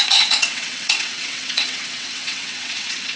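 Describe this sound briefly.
Beef and tofu-skin stir-fry sizzling softly in a wok, with scattered sharp clicks and taps of a spoon and utensils. A faint steady hum runs underneath.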